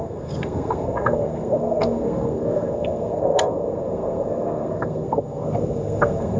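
Bass boat's electric trolling motor humming steadily, with scattered small ticks.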